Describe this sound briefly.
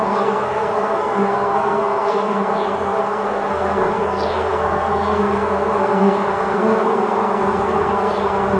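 Dense, steady buzzing of a honeybee swarm.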